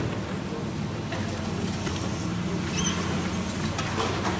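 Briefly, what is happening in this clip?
High-reach demolition excavator's diesel engine running steadily.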